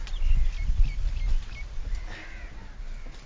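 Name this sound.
birds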